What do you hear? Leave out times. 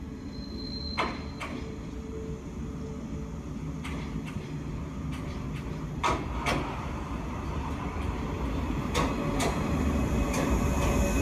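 A JR East 485-series electric train, the Zipang joyful train, approaching slowly and passing close by, its rumble growing steadily louder.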